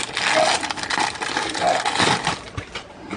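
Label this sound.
plastic bag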